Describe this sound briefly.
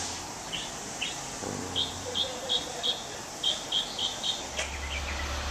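A small bird chirping in quick runs of short, high chirps, with faint distant voices.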